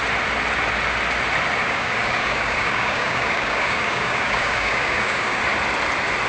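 Heavy rain falling as a downpour, a steady even hiss.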